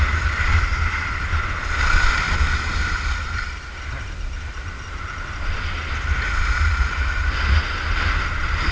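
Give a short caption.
Wind buffeting a GoPro camera's microphone at skiing speed, with the hiss of skis sliding and carving on groomed snow that swells and fades with the turns.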